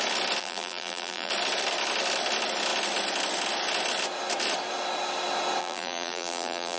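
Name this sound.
air tool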